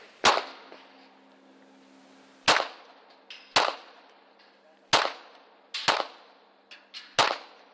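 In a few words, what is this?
pistol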